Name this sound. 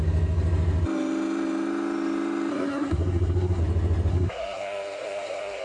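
truck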